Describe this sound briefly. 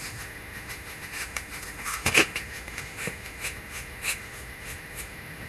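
Sandpaper rubbed by hand over the scuffed EVA foam of a Yeezy Foam Runner, water-sanding the scratches down.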